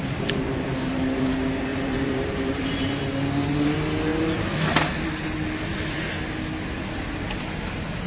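Street traffic: car engines running and passing, one engine rising in pitch near the middle, with a single sharp click a little after halfway.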